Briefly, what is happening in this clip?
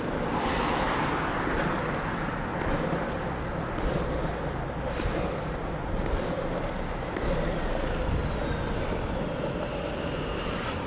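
Longboard wheels rolling over asphalt, a steady rolling noise, with road traffic around.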